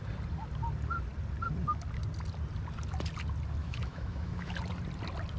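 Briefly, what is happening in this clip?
Stream water running steadily.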